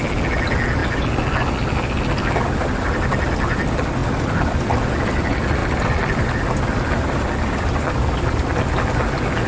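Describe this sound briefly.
Frogs calling in steady rain.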